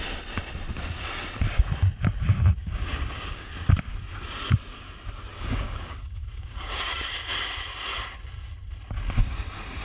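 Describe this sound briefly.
Snowboard sliding and scraping over soft summer snow in swelling and fading waves, with wind rumbling on the camera's microphone.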